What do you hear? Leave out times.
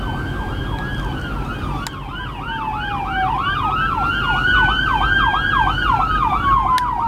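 Ambulance siren heard from inside a car: a slow wail rising and falling.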